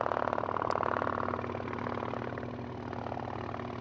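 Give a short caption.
Robinson R22 piston-engined helicopter on approach.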